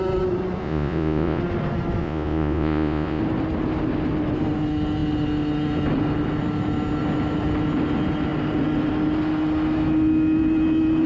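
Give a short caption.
Junak Furious 50's 50 cc two-stroke single, a copy of the Minarelli AM6, running hard at cruising speed.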